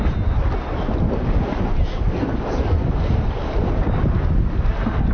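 Wind buffeting the microphone on a boat at sea: a steady, loud, deep rush of noise.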